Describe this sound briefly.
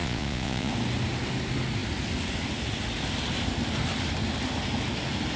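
Steady street traffic: cars driving past on a wet road.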